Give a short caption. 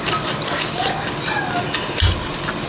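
Close-miked eating sounds of spicy ramen.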